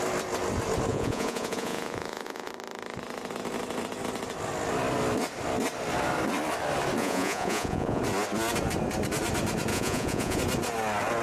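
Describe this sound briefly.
Motorcycle engine running under way, its pitch rising and falling repeatedly as it revs and shifts through the gears, with wind buffeting the microphone.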